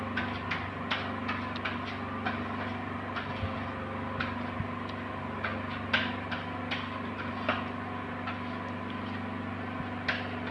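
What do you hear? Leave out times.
A steady low hum with many light, sharp clicks and ticks scattered irregularly over it, some coming in quick little clusters.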